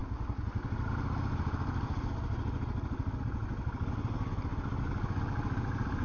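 Royal Enfield motorcycle engine and exhaust running steadily under way, a dense pulsing low rumble, on a rough, broken off-road track.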